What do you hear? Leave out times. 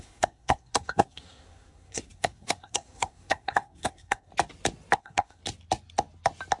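Pestle pounding soaked dried red chillies in a clay mortar.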